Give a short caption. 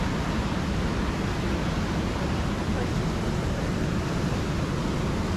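Fast mountain river rushing over rapids close by: a steady, unbroken wash of white-water noise.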